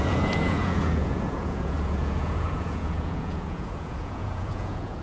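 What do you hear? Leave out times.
Double-decker sightseeing bus driving past close by.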